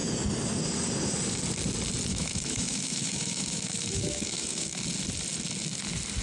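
Snow Peak backpacking stove burning on a Primus gas canister with a steady hiss, with a single thump near the end.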